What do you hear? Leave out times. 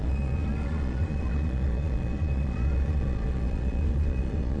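Jet airliner's engines and rolling rumble heard from inside the cabin as the plane moves along the runway: a steady, loud rumble with a constant high whine over it.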